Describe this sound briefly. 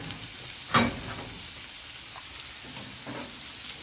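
Food sizzling steadily on a hot flat-top griddle.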